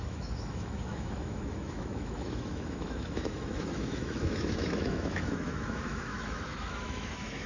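Outdoor ambience while walking through a park: a steady low rumble with faint insect chirring, swelling a little midway.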